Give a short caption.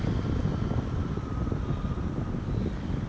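Airflow of a paraglider in flight buffeting the camera's microphone: a steady, heavy wind rumble, with a faint wavering whistle above it.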